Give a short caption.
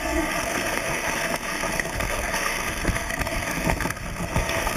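Skis running through deep powder snow, heard from a camera mounted on the ski: a steady loud rush of snow and wind against the microphone.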